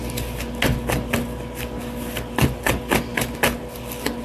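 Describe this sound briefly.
Tarot cards being shuffled by hand: a string of irregular light clicks and snaps of the cards.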